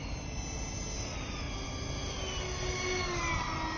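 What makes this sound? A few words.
ducted fan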